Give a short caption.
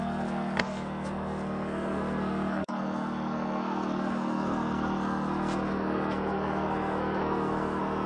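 A motor running steadily, an even hum that holds one pitch.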